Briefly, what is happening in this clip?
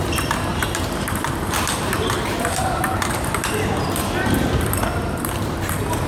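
Table tennis drill rally.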